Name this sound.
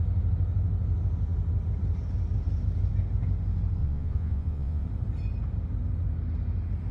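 freight train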